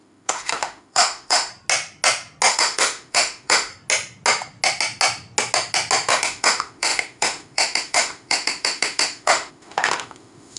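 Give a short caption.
Velcro pads on the halves of a plastic toy hot dog being peeled apart and pressed together over and over: runs of fast crackling ticks.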